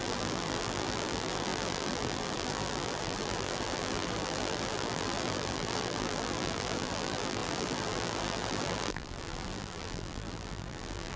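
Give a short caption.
Steady rush of a fast mountain river's white-water rapids tumbling over boulders.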